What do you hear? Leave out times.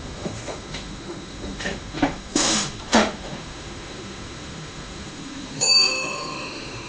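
Train cab sounds of a Dutch SGM Sprinter.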